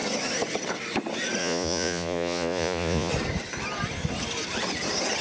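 Radio-controlled monster trucks racing over gravel: a high motor whine that comes and goes over the rumble and crunch of the tyres, strongest about three seconds in.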